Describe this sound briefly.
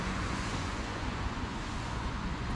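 Steady road traffic noise, tyres on wet roads.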